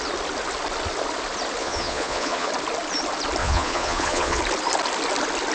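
Shallow rocky river flowing and trickling over stones, a steady rushing, with a few short bird chirps over it.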